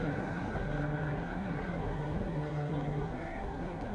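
Engine of the open vehicle carrying the camera, running steadily at an even cruising pitch as it travels along the road.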